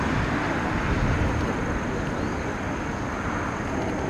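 Engine noise from a four-engine Boeing 747-400 freighter on short final, flaring to touch down: a steady jet rush that slowly eases.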